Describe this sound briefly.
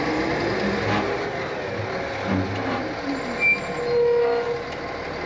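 Fire engine's diesel engine running, its pitch slowly rising and falling several times.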